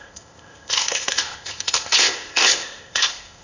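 Clear packing tape being pulled off its roll in a run of short, jerky rips, about seven of them over two and a half seconds.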